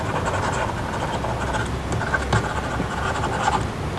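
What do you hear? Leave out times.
A stylus writing by hand on a tablet surface: short bursts of scratchy strokes with a few light taps as each word is written.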